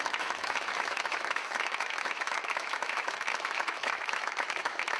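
Large audience applauding steadily.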